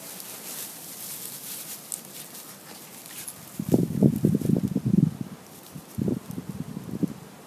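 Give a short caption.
Dry grass tinder bundle rustling as it is handled close to the microphone.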